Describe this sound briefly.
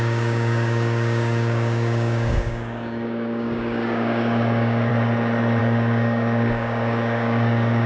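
Spear & Jackson 40V cordless rotary lawnmower running as it cuts grass: a steady electric motor and blade hum, dipping briefly now and then.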